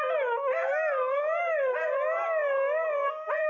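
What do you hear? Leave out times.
Siberian husky singing: a long run of warbling howls.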